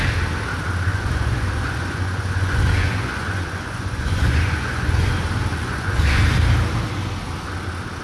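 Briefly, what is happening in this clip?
Fendt Farmer 2 tractor's diesel engine running steadily.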